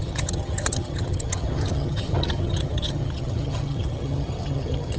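Kitten chewing small boiled fish close to the microphone: a run of small wet clicks and smacks, thickest in the first few seconds, over a steady low hum.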